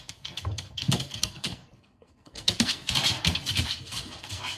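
A boxer and an English bulldog at feeding time, making a rapid patter of small clicks and taps with a short lull about two seconds in.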